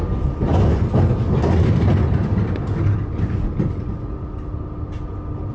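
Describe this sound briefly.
Adtranz GT6N low-floor tram at a stop. Its traction motor whine falls away as it brakes, and a run of door warning beeps sounds. Two loud thumps follow as the doors shut.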